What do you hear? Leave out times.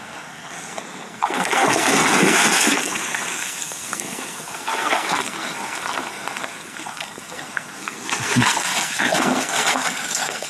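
A dog wading and splashing through shallow water among rocks, in uneven bursts.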